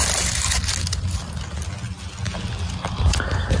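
Dry leaf litter rustling and crunching for about a second as a potato bait is set back down among the leaves, followed by faint handling noise and a single click.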